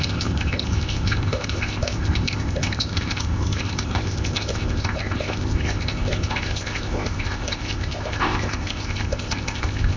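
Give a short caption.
Water steadily trickling and dripping into a garden koi pond, a continuous patter of many small drops and splashes.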